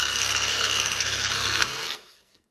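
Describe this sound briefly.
Jigsaw cutting a cherry board, its motor running steadily with a wavering whine as the blade works through the wood.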